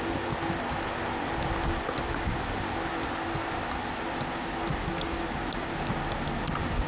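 Typing on a computer keyboard: scattered, irregular key clicks over a faint steady hiss.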